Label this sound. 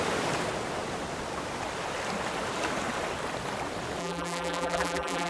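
ocean waves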